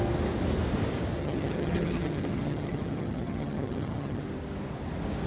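Ocean surf breaking against coastal rocks: a steady rushing wash of waves crashing, loudest around one and a half seconds in.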